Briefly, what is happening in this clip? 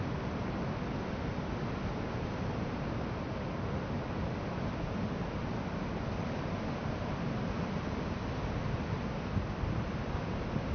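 Pacific Ocean surf at a king tide: a steady rush of waves breaking offshore and foamy water washing in over the beach, with no let-up.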